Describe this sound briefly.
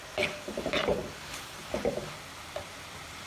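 Plastic spatula stirring frying vegetables in a clay pot, scraping the pot in quick repeated strokes over a low sizzle.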